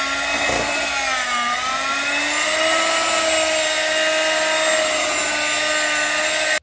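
Electric hand mixer running as its beaters whip cake batter: a steady motor whine that dips briefly in pitch about one and a half seconds in, then stops abruptly near the end.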